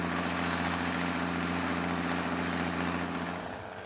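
1966 Versatile D-100 tractor's six-cylinder Ford industrial diesel engine running at a steady speed, fading out near the end.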